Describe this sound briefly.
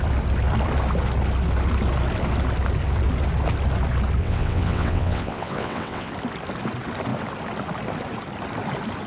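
Log campfire burning.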